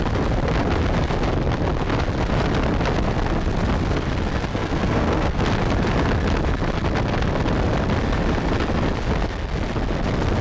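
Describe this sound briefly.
Heavy wind buffeting on the microphone of a BMW K1200R Sport motorcycle on the move, with the bike's inline-four engine running steadily underneath.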